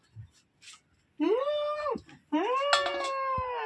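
A woman wailing in grief over someone she takes to be dead. Two long drawn-out cries start about one and a half seconds in: the first rises and falls away, and the second is held longer.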